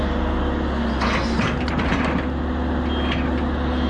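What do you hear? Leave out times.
Crawler excavator's diesel engine running steadily with a low rumble.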